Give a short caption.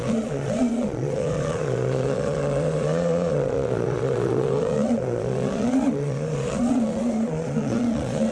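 FPV freestyle quadcopter's brushless motors whining, the pitch swooping up and down constantly as the throttle changes.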